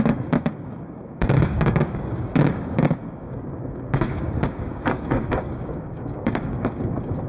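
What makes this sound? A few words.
fireworks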